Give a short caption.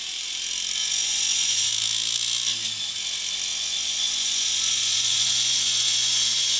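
Suzuki GSX-R 125's single-cylinder engine through its stock exhaust, revving up through the gears.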